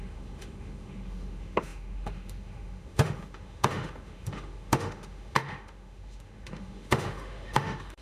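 Cleaver chopping bone-in raw chicken on a wooden chopping block: about eight sharp chops at an uneven pace, roughly one every half second to second.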